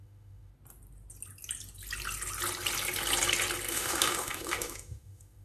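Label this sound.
pouring water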